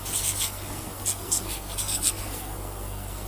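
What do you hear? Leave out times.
Marker pen writing on paper: short, faint scratchy strokes in quick clusters, over a steady low hum.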